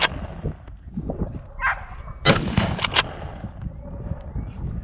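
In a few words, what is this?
gunshot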